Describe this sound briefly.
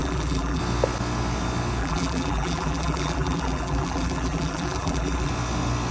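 Goodman 3.5-ton packaged heat pump running in cooling mode: a steady hum from the compressor and condenser fan.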